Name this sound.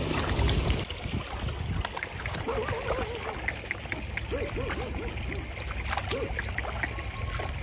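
stream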